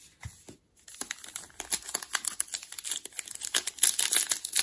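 Wrapper of a 2022 Topps Update hobby pack of baseball cards crinkling as it is handled and opened. The crinkling starts about a second in as a dense run of small crackles and grows louder near the end.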